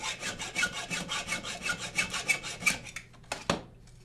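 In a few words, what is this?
file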